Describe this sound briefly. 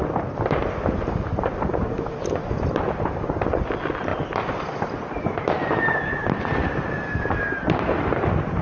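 Many fireworks going off at once at various distances: a continuous scatter of bangs, pops and crackles.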